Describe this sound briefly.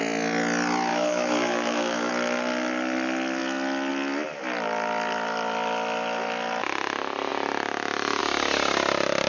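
Racing motorcycle engines revving hard as the bikes pass, their pitch climbing and dropping through gear changes. The sound jumps abruptly several times, at the film's cuts.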